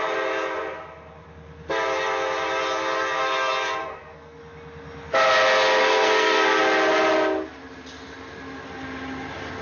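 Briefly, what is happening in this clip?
Diesel freight locomotive's multi-tone air horn sounding a series of blasts, mostly long with one short, louder as the train nears, the last blast the loudest.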